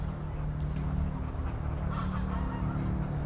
Moorlinse, Sunday afternoon in autumn, many geese gathering at the pond, cyclists and pedestrians passing by, an aircraft, a very loud car at the neary Autobahn, trains and traffic noise
(SD702, Audio Technica BP4025)
Berlin, Germany, 25 October 2020, 15:45